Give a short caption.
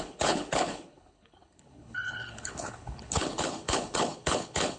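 Pistol fired in rapid strings during a USPSA stage.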